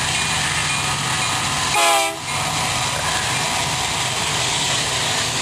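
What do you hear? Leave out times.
Loaded coal train's hopper cars rolling past on the rails, a steady rumble and clatter.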